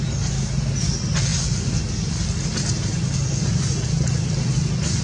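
A steady low engine-like rumble, with a few faint clicks near the end.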